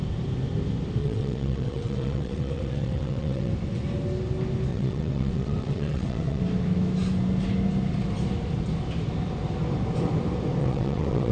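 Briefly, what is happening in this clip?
Alstom Movia R151 metro train heard from inside the car, running between stations.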